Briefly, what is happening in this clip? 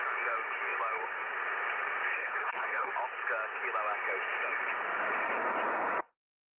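A voice heard as if through an old radio.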